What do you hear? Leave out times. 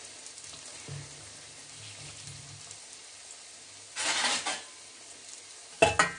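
Small lentil vadai deep-frying in hot oil in a kadai, a faint steady sizzle, while a perforated metal ladle turns them. The ladle scrapes and clatters against the pan a few times.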